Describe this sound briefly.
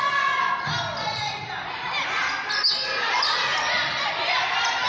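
A basketball bouncing on a hardwood gym floor during live play, among players' and spectators' voices calling out that echo around the gym.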